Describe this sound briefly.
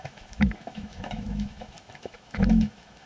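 Underwater sound picked up by a GoPro in its housing on the seabed: scattered sharp clicks and crackles over irregular low thumps and knocks.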